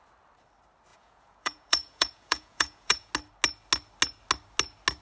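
About fifteen sharp metallic taps in an even rhythm, three to four a second, starting a little under one and a half seconds in, each ringing briefly: metal knocking against a light aluminum support pole.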